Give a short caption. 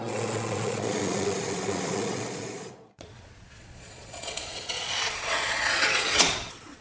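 A bench drill press runs a wire wheel brush against a steel blade, the motor humming steadily under the scratchy hiss of the bristles as they scour rust off.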